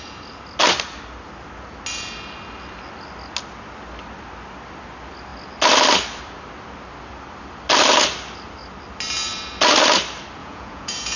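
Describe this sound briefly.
Tokyo Marui CQBR Block 1 gas blowback airsoft rifle firing.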